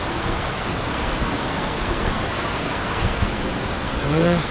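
Waterfall rushing with a steady, even roar of water. About four seconds in comes a brief wordless vocal sound.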